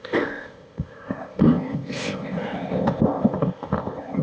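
Handling noise from a phone being picked up and repositioned: a sharp knock about one and a half seconds in, then rubbing and small clicks against the microphone.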